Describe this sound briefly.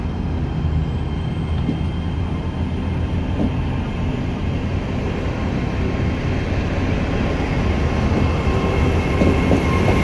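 GWR Intercity Express bi-mode trains running on their underfloor diesel engines as they move through the station.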